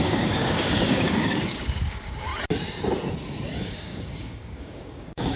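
Traxxas X-Maxx RC monster truck driving over grass, its brushless electric motor whining up and down with speed over tyre noise. The sound is louder in the first half and quieter as the truck runs farther off, breaking off sharply twice.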